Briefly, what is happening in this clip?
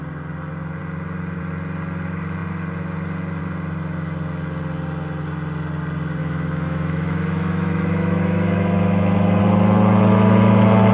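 Buckeye powered parachute's engine and pusher propeller running steadily as the craft passes close overhead.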